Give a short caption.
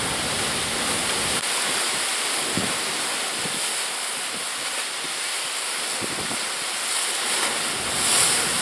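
Sea surf breaking and washing over a rocky shoreline: a steady rush of white water that swells slightly now and then.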